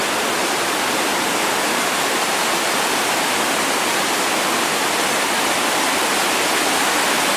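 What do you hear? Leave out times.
Loud, steady rush of a waterfall: white water pouring and churning over rocks.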